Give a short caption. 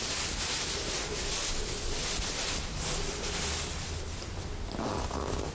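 Zip on a soft fabric travel pillow being done up in a series of short rasps, with the cloth rustling as it is handled.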